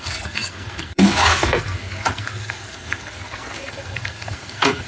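Wooden spoon stirring and scraping chopped almonds into thick roasted gram-flour-and-ghee mixture in a steel pan, faint, with a few soft scrapes and clicks. The sound breaks off abruptly about a second in and resumes slightly louder.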